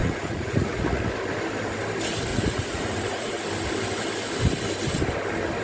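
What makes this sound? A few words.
air gauge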